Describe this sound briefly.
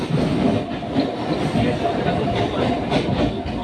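Suburban passenger train running at speed, wheels clattering over the rail joints, heard from the open doorway of a coach, with a steady whine over the clatter.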